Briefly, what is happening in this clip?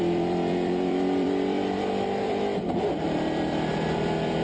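VK Commodore sports sedan's racing engine, heard from inside the cabin, pulling hard with its pitch climbing through each gear and dropping back at every upshift.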